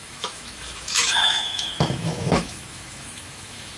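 A short slurp through a straw from a glass mug, then two sharp knocks about half a second apart as the glass mug is set down on a hard surface.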